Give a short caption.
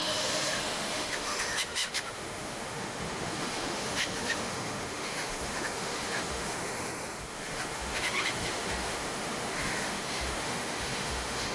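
Outdoor background with a steady hiss and short honking bird calls now and then.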